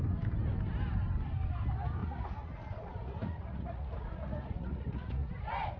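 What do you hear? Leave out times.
Many overlapping voices shouting and calling out across a softball field, with a steady low rumble underneath.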